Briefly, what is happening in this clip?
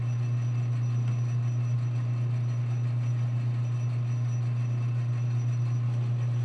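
Metal lathe running steadily while it takes a turning cut on a part: a constant low hum with a thin, steady high whine over it.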